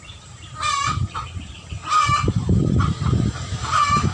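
A bird calling in short, repeated calls, three in all, a second or more apart.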